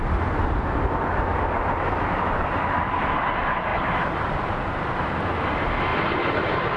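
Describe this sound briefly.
Twin-engine Airbus A330 airliner passing low on final approach with its landing gear down: a loud, steady jet rumble and rush with a faint whine that slides slightly in pitch.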